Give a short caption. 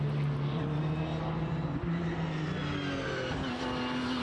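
Classic Mini racing car's engine working through a corner.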